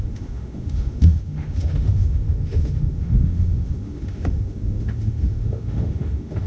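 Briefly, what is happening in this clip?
Wind buffeting the microphone in an uneven low rumble on an open boat, with scattered knocks and taps on the deck while a hooked fish is handled.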